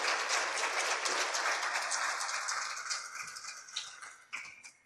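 Audience applause: dense clapping that dies away over the last two seconds or so.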